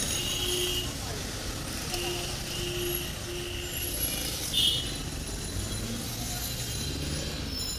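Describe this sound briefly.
Busy street ambience: a steady low traffic rumble with passing vehicles, short high tones that come and go, and people's voices in the background.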